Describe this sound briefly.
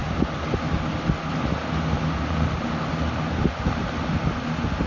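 1983 Lakewood P-223/M 20-inch box fan with its McMillan motor switched on to high.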